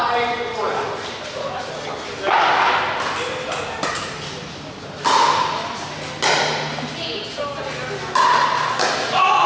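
Pickleball paddles hitting a plastic pickleball during a rally: sharp pops about a second apart, echoing in a large hall. Voices talk at the start.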